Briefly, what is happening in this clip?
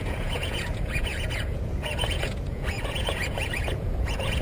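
Irregular rustling and clicking from a fishing rod and baitcasting reel being handled as a jig is worked through grass.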